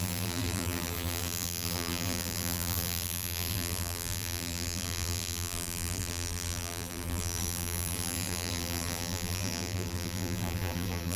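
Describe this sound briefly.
Double-stack intermodal freight train's well cars rolling past: a steady heavy rumble of steel wheels on rail, with faint high-pitched wheel squeal coming and going.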